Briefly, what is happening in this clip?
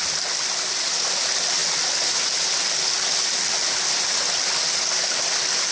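Water pouring into a koi pond, a steady splashing rush as the inflow churns the surface into foam and bubbles to oxygenate the water. A faint steady hum runs underneath.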